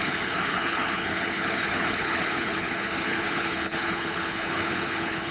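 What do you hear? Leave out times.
Challenger MT765D rubber-track tractor working under load, its engine running steadily while the towed rotary plough churns through dry soil.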